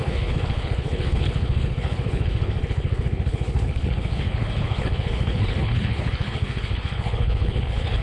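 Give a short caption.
Motorbike engine running steadily on a rough dirt trail, under a heavy low rumble.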